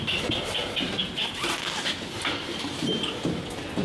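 Pigeon squabs peeping: a run of short, high squeaks about four a second, thinning to a few scattered ones after the first second or so. Light knocks and scuffs sound among them.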